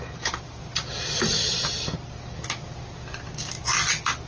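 Light handling noises: a few soft clicks and taps, with a crinkly rustle lasting about a second from about a second in and more rustling near the end.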